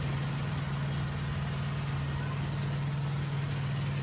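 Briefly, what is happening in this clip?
Small tourist train's engine running with a steady low drone and a broad rumble of running noise, louder inside a tunnel.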